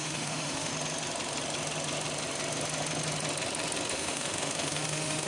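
2005 Hyundai Elantra's four-cylinder engine running at a steady idle with a fast, even ticking over its hum. The owner notices this noise more than before and does not know its cause; he wonders whether it is valve tick, knocking or fuel-injector noise.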